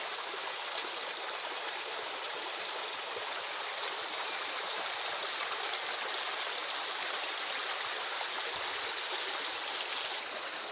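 Shallow rocky stream running over stones in small riffles: a steady rush of water.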